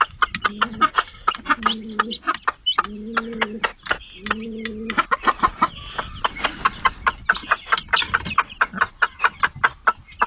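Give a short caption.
Araucana chicks pecking feed from a dish.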